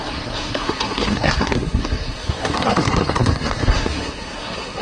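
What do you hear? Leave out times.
Mountain bike ridden down a dirt trail, heard from the rider's own camera.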